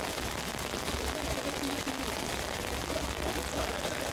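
Steady rain falling, a dense even patter of drops on wet ground and foliage.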